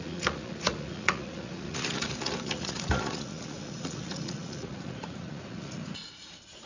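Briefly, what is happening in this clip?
Chef's knife chopping on a wooden cutting board, sharp knocks of the blade.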